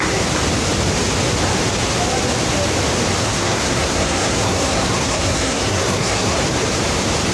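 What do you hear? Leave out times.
Steady, loud rushing noise of a water treatment plant, with faint voices beneath it.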